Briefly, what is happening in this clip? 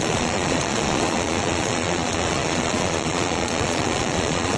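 Fast-flowing floodwater rushing in a steady, loud, even noise of churning water.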